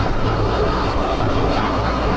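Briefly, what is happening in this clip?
Steady machine hum with an even rushing noise, like a running pump or fan, with a few faint clicks.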